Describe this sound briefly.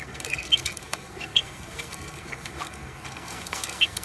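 Ducklings peeping in short, high, scattered chirps while their bills click and tap against the feed dish as they eat, over a steady low hum.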